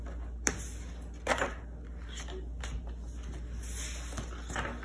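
Tarot cards being shuffled by hand: scattered soft card clicks and short rustles, over a low steady hum.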